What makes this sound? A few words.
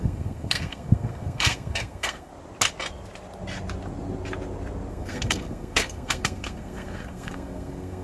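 clicks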